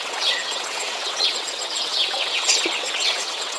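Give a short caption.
Many small songbirds chirping and twittering in a dense, continuous chorus, over a soft, steady background rush.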